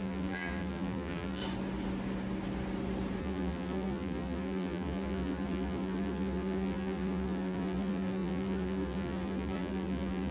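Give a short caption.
Steady hum of commercial kitchen machinery (fans and refrigeration), holding a low, even drone.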